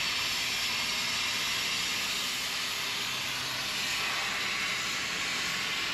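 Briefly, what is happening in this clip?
Oxy-fuel cutting torch running with a steady loud hiss as it cuts the old brake spider off a semi-trailer axle.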